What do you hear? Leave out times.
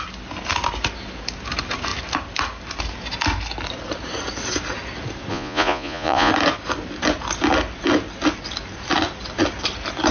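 Hard ice cubes bitten and chewed: a steady run of sharp crunches and cracking as the ice breaks between the teeth.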